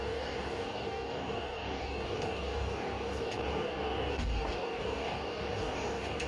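Steady background hum and hiss, with a few faint clicks as the battery charger's mode button is pressed and one heavy thump about four and a half seconds in.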